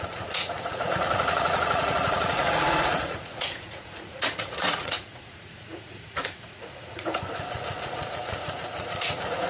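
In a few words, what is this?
sewing machine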